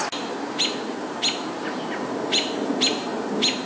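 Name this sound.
songbird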